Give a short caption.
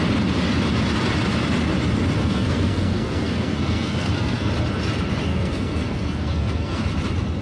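A freight train of railway tank wagons rolling past on the rails, a steady heavy rumble of wheels on track.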